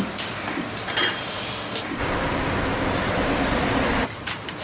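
A few light clicks, then a steady hum of street traffic for about two seconds that cuts off suddenly.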